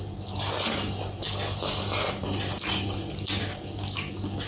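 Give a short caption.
Close-up eating sounds of a person chewing rice and vegetables eaten by hand: irregular wet smacks and mouth clicks.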